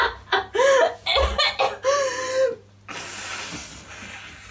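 Hearty laughter in quick bursts with a few drawn-out pitched whoops, then, about three seconds in, a long breathy hiss of air blown through the nose into a condom, fading slowly.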